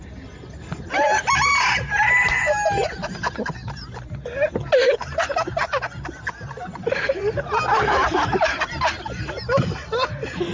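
Rooster crowing: a long call of several notes about a second in, with further loud calls later.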